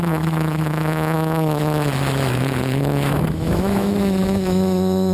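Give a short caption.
Quadcopter's electric motors and propellers buzzing steadily, heard from the onboard camera.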